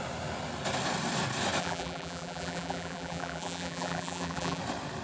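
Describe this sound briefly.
Namilux butane canister blowtorch running with a steady hissing flame as it heats a steel sword blade.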